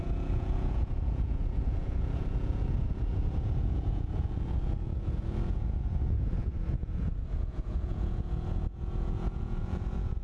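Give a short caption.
2009 Kawasaki Ninja 650R's parallel-twin engine running under way, its note rising and falling with the throttle, over the rush of wind on the microphone.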